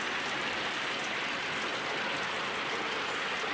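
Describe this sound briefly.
Masses of glass marbles clattering against each other and the wooden tracks of a marble machine: a dense, steady rattle.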